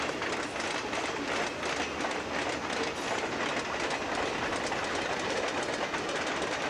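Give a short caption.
Freight train passing.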